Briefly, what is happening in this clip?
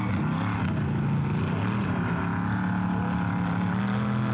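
Mega truck engines running hard at high revs, the pitch repeatedly climbing and dropping as the drivers work the throttle through the run.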